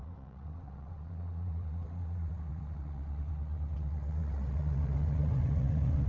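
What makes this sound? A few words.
pickup truck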